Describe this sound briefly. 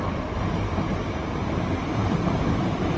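Running noise inside a Yokohama Municipal Subway 3000S car with Mitsubishi IGBT-VVVF traction control: a steady rumble of wheels on rail.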